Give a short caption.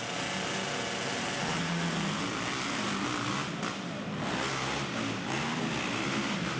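Several racing quad (ATV) engines revving up and down as the quads race, their pitches overlapping and shifting.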